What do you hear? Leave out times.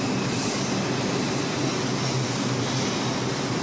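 R142 subway train starting up and pulling out of the station, its cars rolling steadily past with a continuous rumble.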